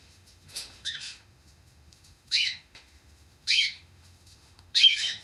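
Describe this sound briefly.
Pelleted kitty litter rattling in a plant-pot drip tray as a cockatiel digs and flicks through it with her beak in search of food pellets.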